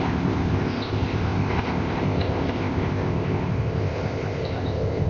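A loud, steady, low mechanical rumble from a running motor, with a few faint, short, high bird chirps over it.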